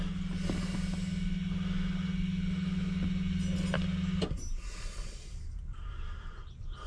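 Electric fuel pump humming steadily as it primes at key-on, before the swapped LS V8 is cranked, cutting off about four and a half seconds in.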